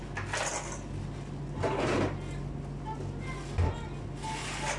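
A large kitchen knife cutting a sheet of pici pasta dough into strips on a cutting board: a soft swish with each cut, every second or two, and one sharp knock of the blade on the board a little before four seconds in, over a steady low hum.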